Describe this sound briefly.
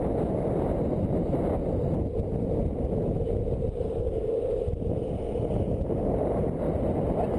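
Longboard wheels rolling fast on asphalt during a downhill run: a steady rolling rumble mixed with wind rushing over the microphone.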